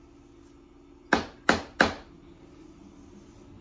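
A spatula knocking three times in quick succession against a stainless steel mixing bowl, sharp ringing knocks about a third of a second apart, as cake batter is being scraped out of the bowl.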